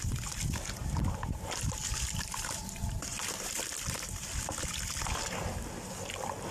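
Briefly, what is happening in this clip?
Hands crumbling dry earth lumps into a basin of muddy water and squeezing the wet mud: irregular gritty crunches and crackles with small splashes and sloshing.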